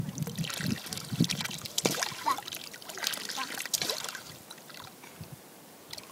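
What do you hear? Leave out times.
Small splashes and trickling of lake water as a plastic cup is dipped into the shallows and lifted out, with faint crackly clicks.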